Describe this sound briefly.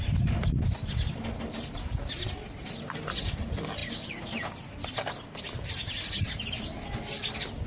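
Stiff paper rustling and creasing as an origami fidget toy is folded by hand, with faint crinkles and clicks.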